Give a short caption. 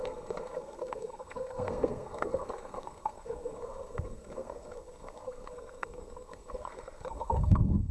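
Muffled underwater sound picked up by a submerged waterproof camera while snorkeling.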